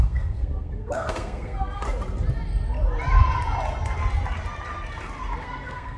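Badminton rally: sharp racket strikes on the shuttlecock and players' feet thudding on the court floor, with voices in the hall.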